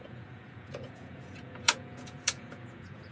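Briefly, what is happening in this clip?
Woodturning tools clicking and clinking as they are handled and picked out of a case.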